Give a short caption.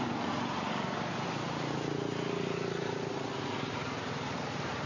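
Steady background noise of road traffic, with faint engine tones coming and going.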